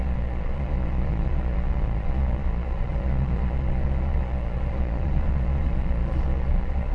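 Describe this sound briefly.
Hino Rainbow HR route bus heard from inside the cabin while running: steady diesel engine and road rumble.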